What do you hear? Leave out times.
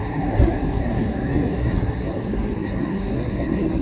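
Copenhagen Metro driverless electric train heard from inside the car, rumbling steadily on the rails while its motor whine, in several tones, falls in pitch as it slows into an underground station.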